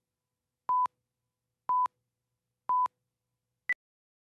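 Broadcast slate and countdown leader tones: four short beeps of one steady pitch, one a second, then a single very short, higher pip about a second after the last.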